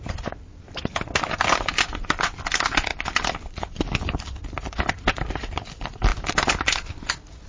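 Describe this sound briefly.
Close-miked wet eating sounds played at double speed: thick spicy sauce squelching out of a packet and through a plate of noodles as they are stirred with chopsticks.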